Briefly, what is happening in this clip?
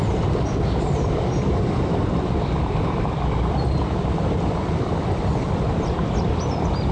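Steady low engine-like drone under a continuous outdoor noise bed, with a few faint high chirps.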